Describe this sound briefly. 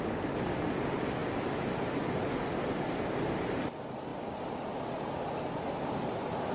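Steady rush of a stream's running water.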